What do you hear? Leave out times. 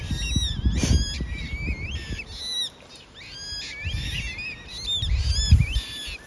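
Mute swan cygnets peeping: many short, high chirps overlapping without a break. Intermittent low rumbles run underneath.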